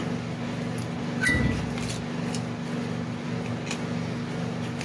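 Metal hand tool clinking against a truck's rear brake caliper while its connection is worked loose: one sharp metallic clink with a short ring about one and a half seconds in, and a fainter click near the end, over a steady low hum.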